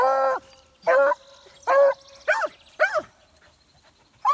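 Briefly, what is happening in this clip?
Rabbit-hunting beagles baying on a scent trail.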